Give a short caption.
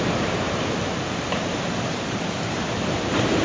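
Heavy storm surf: big waves breaking and churning in foam against the shore, a continuous loud rush of water.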